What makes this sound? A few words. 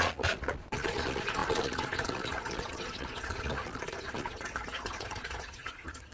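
pouring liquid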